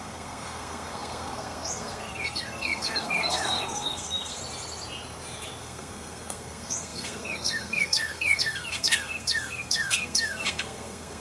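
A songbird singing two phrases, each a quick series of short falling notes; the second phrase, about seven seconds in, is longer and louder. A steady outdoor background hiss runs underneath.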